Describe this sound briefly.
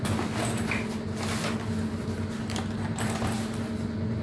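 Soft, irregular rustling of a nylon duffel bag being unfolded and handled over a crinkly plastic mailer bag.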